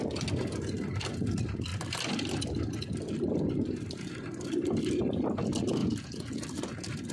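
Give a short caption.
Choppy sea water sloshing and slapping against the hull of a small boat.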